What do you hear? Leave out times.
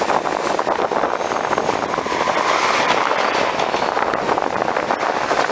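Bilevel passenger train cars rolling through a rail yard: a steady rumble and rush of wheels on track, broken by many sharp clicks and clacks as the wheels cross rail joints and switches.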